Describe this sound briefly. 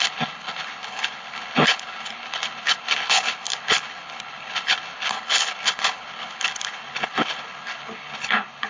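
Knife cutting a cucumber and pieces being handled on a kitchen counter: scattered sharp clicks and taps at irregular intervals.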